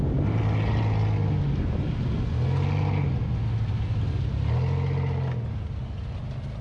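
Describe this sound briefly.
Off-road 4x4 engine running as the vehicle drives a rough dirt track, its revs stepping up and swelling up and down, with tyre and wind noise.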